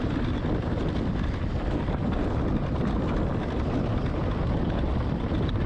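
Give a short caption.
Steady rush of wind buffeting the microphone of a camera riding along on an electric mountain bike moving down a dirt trail, mixed with rolling tyre and trail noise.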